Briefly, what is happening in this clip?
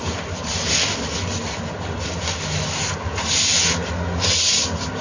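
Paper being folded by hand: soft, irregular rustling with a few light taps and two short swishes.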